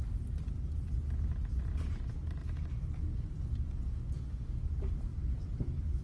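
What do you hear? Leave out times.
Steady low rumble of room noise picked up by a handheld recorder, with a few faint knocks scattered through it.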